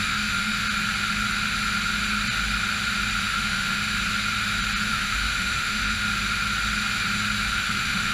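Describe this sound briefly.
Diamond DA40 NG's Austro AE300 turbo-diesel engine and propeller running steadily in cruise, heard inside the cabin as an even, unchanging drone of several steady tones.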